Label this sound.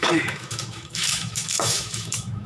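rooster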